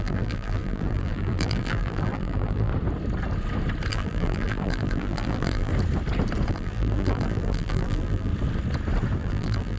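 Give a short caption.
Wind buffeting the microphone of a camera riding on a mountain bike at race pace, with a steady rumble of tyres and frequent clicks and rattles from the bike over rough ground.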